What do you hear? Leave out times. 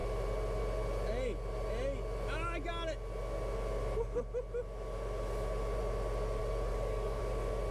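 Steady drone of the idling tractor and John Deere planter machinery, with a low hum and a constant higher whine that do not change.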